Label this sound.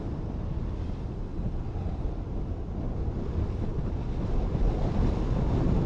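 wind noise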